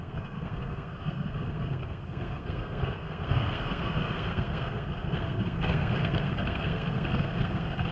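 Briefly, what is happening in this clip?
Kymco Downtown 300i maxi-scooter under way, its single-cylinder engine running under a steady rush of wind on the microphone, swelling louder several times.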